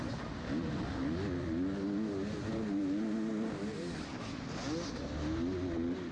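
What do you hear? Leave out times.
KTM 350 XC-F four-stroke dirt bike engine ridden hard, its pitch rising and falling constantly with throttle and gear changes, picked up by a helmet-mounted camera.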